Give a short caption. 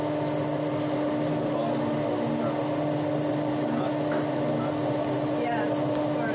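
Steady hum of a Tinius Olsen universal testing machine's drive as it holds a steel coupon under tension, with one clear constant tone.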